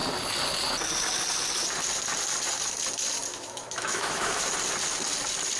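Casino chips and quarters clattering across a coin pusher's playfield as a tall chip tower collapses onto it: a dense, continuous clatter of many small hard impacts, easing briefly about three and a half seconds in.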